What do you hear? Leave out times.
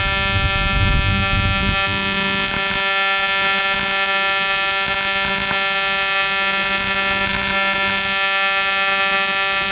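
TIG welding arc buzzing steadily with a strong, even pitched hum.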